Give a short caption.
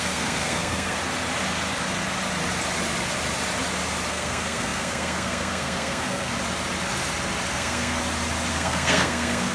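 Caterpillar 320B hydraulic excavator's diesel engine running steadily under load while digging and loading, its pitch shifting a little. A few clanks and crashes of the bucket and rubble ring out over it.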